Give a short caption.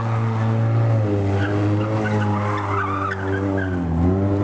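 Honda Civic hatchback driven hard through a cone slalom: the engine revs up and falls back again and again through the run, with tyres squealing in the turns.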